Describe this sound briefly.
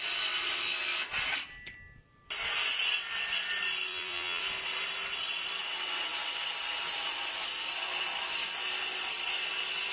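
Ingco CSLI1401 20V cordless circular saw running and cutting through a thick wooden board: a steady, high-pitched whine and rasp of the blade in the wood.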